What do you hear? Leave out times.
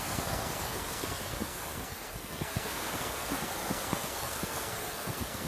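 Ocean waves washing onto a beach: a steady rush of surf that swells and eases. Wind buffets the microphone with many short low thuds.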